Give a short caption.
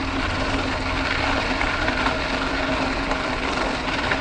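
Mountain bike rolling along a dirt road: a steady rumble of tyres and wind on the microphone, with a steady hum and a couple of faint clicks early in the ride.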